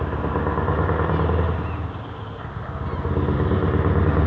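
Scania R580's 16.4-litre V8 diesel running through an open-pipe exhaust as the truck drives up, loud and deep, swelling louder twice, about a second in and again near the end.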